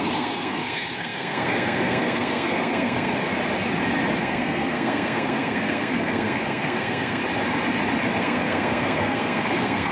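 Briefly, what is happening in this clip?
Express train hauled by an electric locomotive passing close by at speed.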